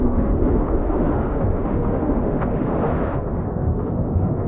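Steady low rushing and rumbling of water heard underwater, with faint scattered crackles, around a feeding whale shark.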